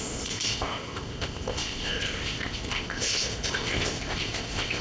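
Eating sounds at a table: quiet chewing with scattered small clicks and taps of fingers and food against plates.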